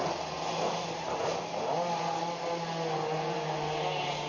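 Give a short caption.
A small racing motorcycle's engine heard from on board, revving up and dropping back several times as it accelerates and changes gear.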